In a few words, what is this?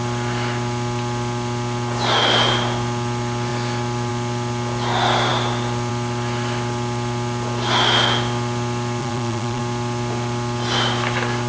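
breathing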